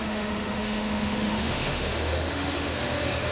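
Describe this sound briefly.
Scania N230UD double-decker bus heard from on board: its five-cylinder diesel engine rising and falling in pitch several times as the bus pulls away, eases off and picks up speed again.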